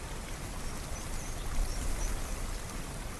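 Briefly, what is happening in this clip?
Shallow woodland stream trickling steadily, with wild birds calling over it.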